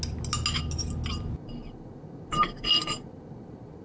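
A metal spoon scraping and tapping against a ceramic bowl in quick light clicks as beaten eggs are scraped out, then two louder ringing clinks of spoon and ceramic dishes about two and a half to three seconds in.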